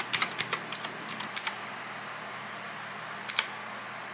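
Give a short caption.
Typing on a mechanical keyboard.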